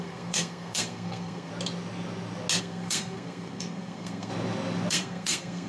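Click-type torque wrench breaking over at its set torque as the pendulum jaw bolts are tightened to spec: three pairs of sharp clicks, each pair about half a second apart, over a steady low hum.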